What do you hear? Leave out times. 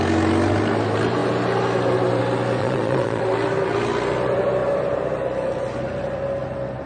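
Engines running across several shots.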